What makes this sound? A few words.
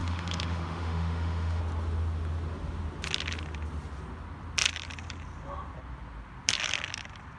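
crunching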